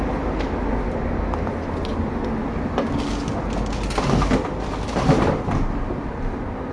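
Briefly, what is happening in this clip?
Road traffic.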